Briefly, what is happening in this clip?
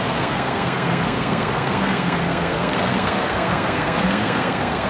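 A steady low engine hum that wavers in pitch, with water noise.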